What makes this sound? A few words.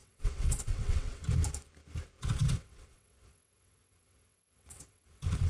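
computer keyboard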